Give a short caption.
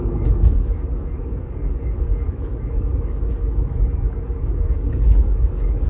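Low road rumble inside a 2018 Tesla Model 3's cabin while driving.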